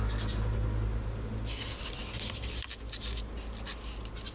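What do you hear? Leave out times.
A cat chattering at birds through a window: repeated bursts of rapid, high clicking chirps.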